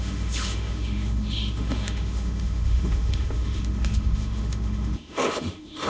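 A steady low hum, which cuts off about four and a half seconds in, followed by several short rubbing and scraping sounds of rope being handled and dragged in the keel trunk.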